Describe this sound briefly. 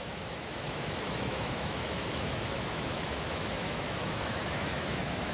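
Steady rushing noise of a waterfall's falling water, even and without pitch.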